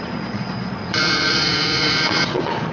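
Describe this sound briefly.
A telephone receiver is set down on its cradle with a knock.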